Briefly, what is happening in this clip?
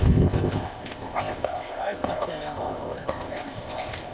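Pickleball rally: repeated sharp pops of paddles striking the plastic ball, over background chatter.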